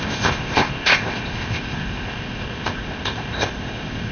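Soft clicks and rustles of a Panini Absolute football card box and its packs being handled and opened by hand, with one sharper click about a second in.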